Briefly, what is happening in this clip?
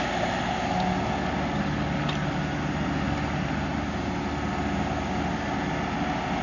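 Kubota U35 mini excavator's diesel engine running steadily under hydraulic load as the bucket drags soil to shape a slope, with scattered sharp knocks from the working arm and bucket.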